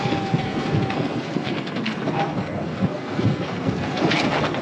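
Wind buffeting the microphone on a sailboat under sail in a swell, with water noise beneath. A faint thin whistle holds for about two seconds near the start, and the noise grows louder near the end.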